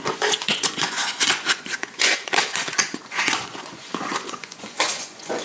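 Irregular clicks, taps and crinkles of objects being handled on a desk: candle jars being set down and picked up and plastic packaging rustling, with one sharper knock about two seconds in.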